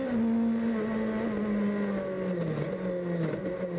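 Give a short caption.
Rally car's engine heard from inside the cockpit, driven hard with the revs rising and falling through gear changes and lifts.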